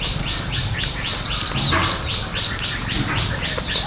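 A bird calling a fast, even series of short high chirps, about five a second, some of them falling in pitch, over a steady high hiss.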